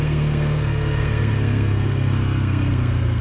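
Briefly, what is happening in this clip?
ATV engine running continuously under way, its pitch rising and falling slowly as the throttle opens and eases.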